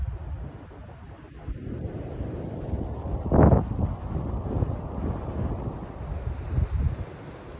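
Wind buffeting the microphone over the wash of surf on a pebble shore on a stormy day. The noise swells from about one and a half seconds in, with one short, louder rush just before the middle.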